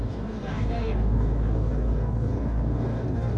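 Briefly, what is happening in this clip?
Steady low rumble of a car's engine and tyres, heard inside the cabin while driving, with faint indistinct voices over it.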